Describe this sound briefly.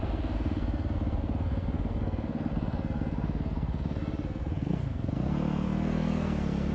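Motorcycle engine running loud at low speed.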